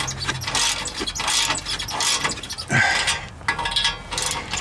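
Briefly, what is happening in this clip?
Socket ratchet clicking in repeated short runs of strokes, with brief pauses between them, as it tightens the nut on an exhaust pipe clamp.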